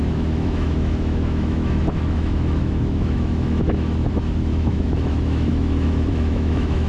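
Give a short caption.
A 25 hp Mercury four-stroke outboard motor running steadily with the boat under way, with wind on the microphone and water rushing past.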